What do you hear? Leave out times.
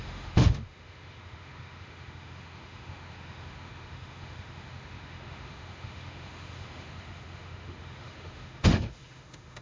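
Ford F-350's 7.3-litre Power Stroke turbo-diesel with straight-piped exhaust, idling with a steady low drone.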